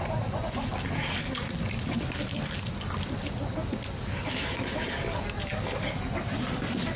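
Close-up eating sounds of rice being mixed by hand with curry on a banana leaf: wet squishing with irregular sharp clicks and rustles.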